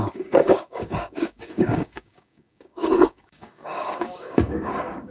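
A person breathing hard in short, quick huffs and gasps from the burn of spicy noodles, mixed with light scraping and rustling of the noodle cup.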